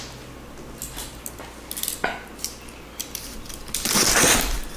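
A box cutter slicing the packing tape on a cardboard shipping box: a short rasping cut about four seconds in, after a few light handling clicks.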